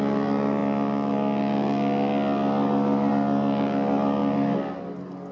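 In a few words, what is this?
ship horn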